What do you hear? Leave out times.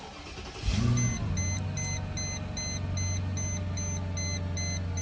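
2000 Mercedes-Benz SL500's 5.0-litre V8 cold-starting.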